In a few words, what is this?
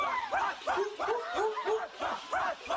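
chanting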